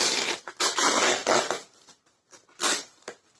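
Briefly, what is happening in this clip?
White foam packing wrap being pulled and torn off a boxed telescope, crinkling and ripping.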